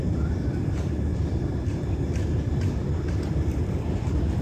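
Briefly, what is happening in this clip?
Outdoor background noise.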